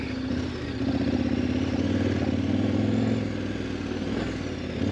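KTM 1190 Adventure's V-twin engine running at low speed as the motorcycle rides a rough dirt trail. The engine note is steady and grows a little louder after about a second, then eases back near the end.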